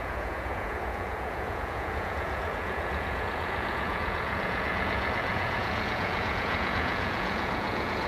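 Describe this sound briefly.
Twin-engine Airbus jet airliner at takeoff power, a loud steady rumble that carries on as it climbs away.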